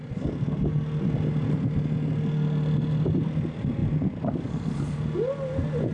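Boat's outboard motor running at a steady cruising speed, a constant drone, with choppy water splashing against the wooden hull.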